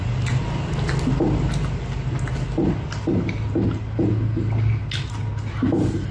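A person chewing a mouthful of rice with sambal, the soft wet chews settling into a regular rhythm of about two a second from about three seconds in.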